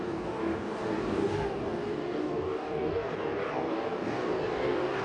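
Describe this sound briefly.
A field of late-model stock cars running at racing speed around a short oval.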